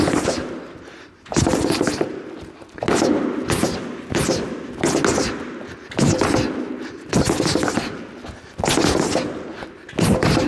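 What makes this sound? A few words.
punching pad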